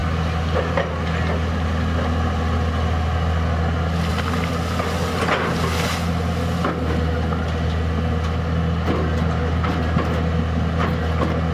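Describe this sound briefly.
Diesel engine of a Komatsu PC200 long-arm excavator running steadily at constant speed.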